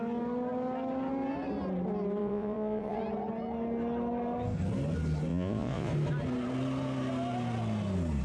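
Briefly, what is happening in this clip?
Car engines revving at a drag-race start line, their pitch climbing and dropping over and over.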